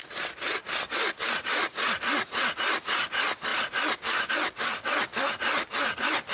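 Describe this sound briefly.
Hand saw cutting through a wet, mossy deadfall branch.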